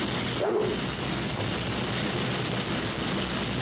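Steady room noise, with one short, louder sound a little under a second in.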